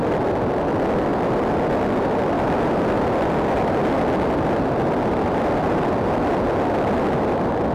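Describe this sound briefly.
Loud, steady rush of airflow over the onboard camera of an RC motor glider in flight.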